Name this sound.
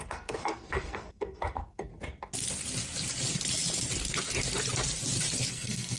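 water tap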